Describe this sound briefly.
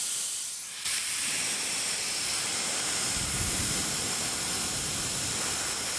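Brushless turbo fan from a bladeless hair dryer running at high speed, with the microphone at its intake: a loud, steady rush of air, the motor itself making almost no sound.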